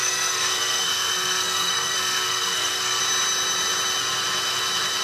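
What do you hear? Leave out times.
Hilti DD 350 diamond core drill running steadily under load, its bit cutting a wet core into reinforced concrete, together with the suction of a wet vacuum extracting the drilling water: a steady high whine over a loud hiss.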